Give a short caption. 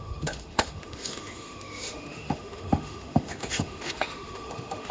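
Bricklaying: a steel trowel tapping and knocking on perforated clay bricks and scraping mortar, giving sharp metallic clinks at uneven intervals, about nine in all.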